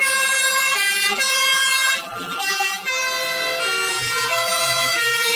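Several fire engine two-tone sirens sounding together, each switching between two fixed pitches, the alternating tones overlapping out of step.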